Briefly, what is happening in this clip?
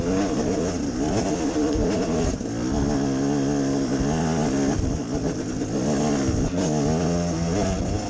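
Dirt bike engine under load on a steep hill climb, revving up and down over and over as the throttle is worked, with occasional knocks and clatter from the bike over the rough trail.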